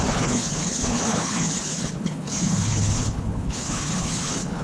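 Aerosol can of dry lube hissing through its red extension straw onto a shotgun handguard, in three bursts with short pauses between them.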